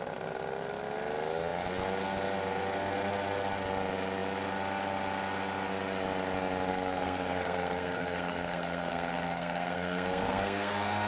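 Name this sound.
paramotor engine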